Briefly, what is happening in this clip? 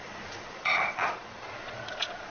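Metal ladle scraping and tapping against a steel pot as thick mango jam is spooned onto a plate, with light scattered clinks.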